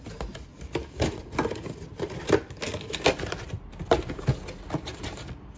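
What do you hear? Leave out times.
Paper doughnut box and its paper sheets being handled: rustling, crinkling and tapping, with sharp knocks on a table.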